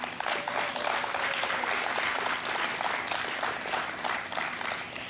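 Audience applauding: many hands clapping, easing off toward the end.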